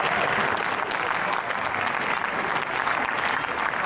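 Applause from members of parliament, many people clapping at once.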